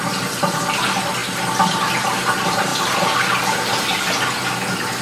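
Kitchen tap running into a stainless steel pot while fumbwa (dried gnetum leaves) are washed and rubbed by hand in it, with steady splashing and small knocks against the pot. The running water stops near the end.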